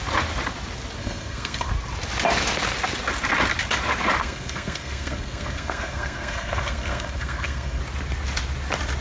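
Rustling and crackling of coconut palm fronds and rope as a coconut bunch is lowered from the tree on a rope. A sharp knock comes about two and a half seconds in, then a burst of rustling, over a low rumble.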